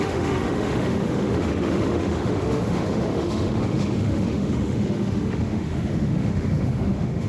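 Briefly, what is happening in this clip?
Vintage electric tram, a motor car pulling a trailer car, running past on street track with its steel wheels rumbling on the rails.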